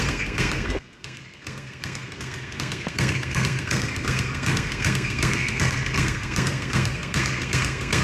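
A leather speed bag being punched and rebounding off its overhead board: a fast, continuous run of rhythmic taps. It drops briefly quieter about half a second in.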